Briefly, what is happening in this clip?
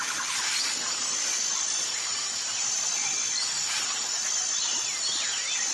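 Insects and birds outdoors: a steady high-pitched insect shrill.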